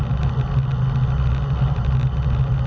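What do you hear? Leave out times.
Wind rushing over the microphone of a bike-mounted action camera at racing speed: a loud, steady low rumble.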